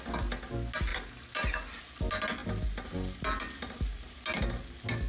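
Metal spatula knocking and scraping against a stainless steel pot in irregular strokes, about two or three a second, while stuffed eggplants sizzle in the masala over medium heat.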